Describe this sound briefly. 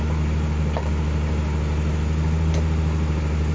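Excavator diesel engines idling steadily.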